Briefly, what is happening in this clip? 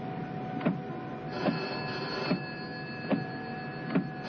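Film soundtrack.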